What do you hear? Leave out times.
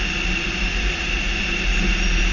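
Steady flight-deck noise of an Airbus A319 on short final approach: a low rumble and a rush of airflow with engine hum, and faint steady high whines over it.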